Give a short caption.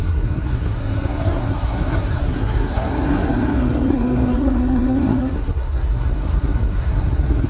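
BMW R1150GS boxer-twin engine under way, its note rising in pitch several times as it accelerates, falling away in between, under a heavy rumble of wind on the microphone.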